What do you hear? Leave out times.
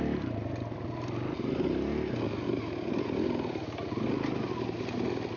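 Small four-stroke Kawasaki KLX dirt bike engine revving up and down as it works over rough forest trail.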